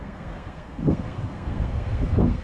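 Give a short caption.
Gusty wind buffeting the microphone.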